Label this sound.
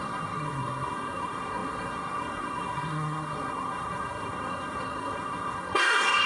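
car horn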